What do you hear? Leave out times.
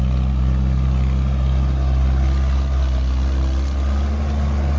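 Mahindra Arjun 555 DI tractor's four-cylinder diesel engine running hard at steady high revs while the tractor is stuck in mud.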